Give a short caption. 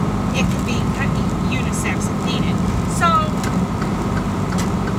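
A woman talking over the steady low drone of a truck's engine and road noise, heard inside the cab while driving.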